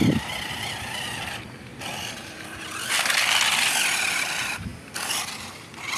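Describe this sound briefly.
A toy RC rock crawler's small electric motor and gearbox whirring, swelling and dropping off several times as the throttle is worked over rough ground.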